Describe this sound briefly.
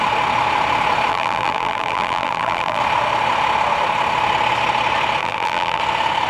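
Fire apparatus engines running at a fire scene: a steady idle with a pulsing low hum.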